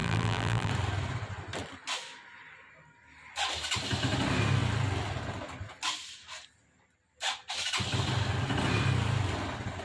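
TVS Victor's single-cylinder four-stroke engine runs in three short spells of about two seconds each, cutting out between them, with a few clicks in the gaps. The stalling comes as the handlebar is turned, the sign of a broken wire or loose socket in the headlamp-visor wiring that interrupts the ignition circuit.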